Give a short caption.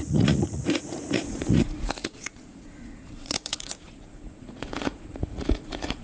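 Close-miked eating: crunching bites of raw onion and chewing mouthfuls of mutton biryani eaten by hand, with many irregular mouth clicks.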